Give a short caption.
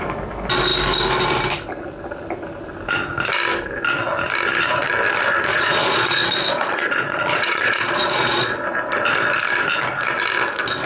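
Wooden balls rolling steadily along wooden marble-run track, with sharp clacks now and then as they knock into each other and the wooden pieces.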